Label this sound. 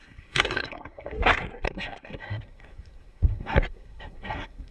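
water splash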